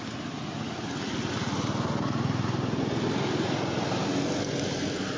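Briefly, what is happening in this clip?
A motor vehicle passing.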